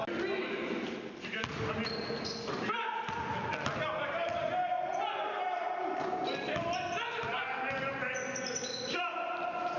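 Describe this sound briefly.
Basketball game sound in a large gym hall: a ball bouncing on the court, short high sneaker squeaks and players' voices calling out.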